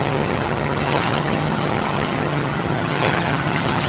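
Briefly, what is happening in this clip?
Boat engine humming steadily under a wash of water and wind noise.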